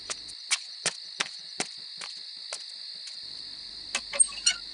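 Crickets chirping in a steady high drone, with a run of light, sharp clicks, about two or three a second, over the first couple of seconds and a few more near the end.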